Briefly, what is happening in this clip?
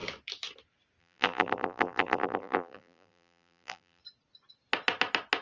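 Small plastic toy kitchen pieces clacking as they are handled and set down.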